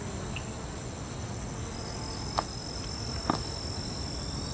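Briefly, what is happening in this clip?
Steady high-pitched chorus of singing insects.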